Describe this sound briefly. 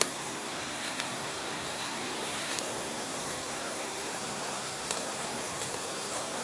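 Steady rush of flowing water from a forest stream.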